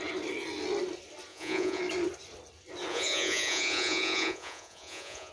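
Piglets feeding at a pan of wet feed: several short grunts, then one louder squeal lasting about a second and a half near the middle.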